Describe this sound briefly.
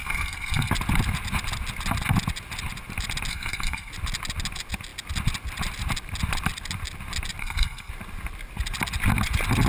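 Rocky Mountain Flatline downhill mountain bike rattling and clattering over a bumpy dirt trail at speed, a constant run of small knocks from the chain and frame, with heavier jolts now and then.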